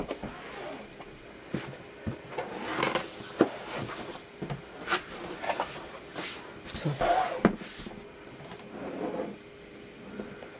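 Cardboard packaging being handled on a table: a corrugated shipping box slid, shifted and set down, giving an irregular string of short scrapes, rustles and knocks.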